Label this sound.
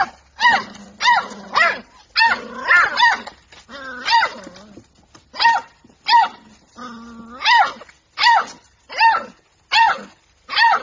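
dog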